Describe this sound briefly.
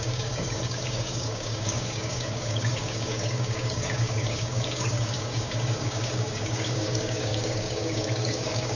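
Shower water running steadily into a bathtub, splashing on the tub and on the birds being bathed.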